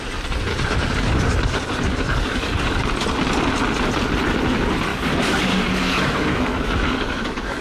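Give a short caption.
A mountain bike ridden fast down a rough, rocky gravel trail: tyre roar, wind rumbling on the microphone, and a constant rattle of chain and frame over the stones.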